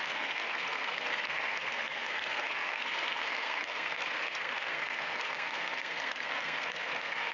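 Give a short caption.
Audience applauding in a long, steady round of clapping.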